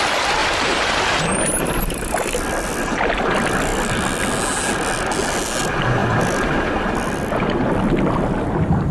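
Open sea: wind and water rushing at the surface for about two seconds, then quieter underwater ambience with scattered clicks and a few brief high rising whistles from a pod of dolphins.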